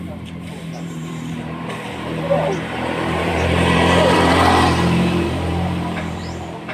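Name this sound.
vehicle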